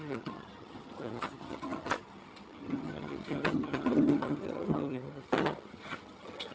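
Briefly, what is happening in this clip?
Heavy wooden mine timbers knocking and thudding as they are handled and laid in place, with several sharp knocks.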